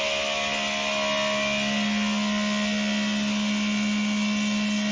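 A chainsaw running steadily at high revs, holding one unchanging engine pitch.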